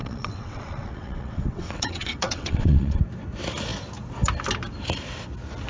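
A screwdriver prying at a stubborn speed sensor wire retaining clip on a car's rear suspension: scattered sharp metallic clicks and scrapes, with a dull knock about three seconds in.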